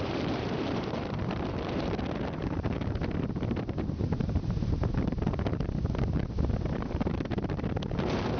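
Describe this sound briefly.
Loud, steady wind buffeting the microphone of a camera riding in a moving car, over the car's road noise.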